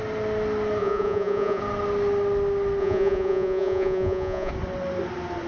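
Kintetsu 1021 series electric train's Hitachi GTO VVVF inverter and traction motors whining, heard on board: several tones glide slowly down in pitch as the train slows, with a change in the tones a little before the end.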